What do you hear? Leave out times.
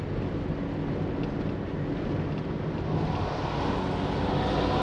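Moskvich-403's M-412 four-cylinder engine, running on a newly fitted Weber carburetor, pulling steadily at highway speed, heard from inside the cabin over road and wind noise.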